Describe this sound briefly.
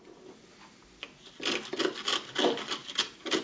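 Rapid scraping strokes as the perished foam surround and its old glue are scraped off the edge of a speaker cone and frame. The scraping comes in three spells separated by short pauses.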